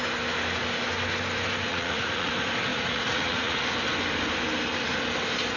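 Small model trains running on their track: a steady electric-motor whir and wheel rumble with a constant low hum.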